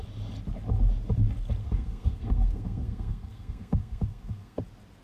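Irregular low thumps and knocks of gear being handled on a plastic sit-on-top kayak, over a low rumble, as the fishing rod is set into its holder. The sharpest single knocks come about four seconds in and again just before five seconds.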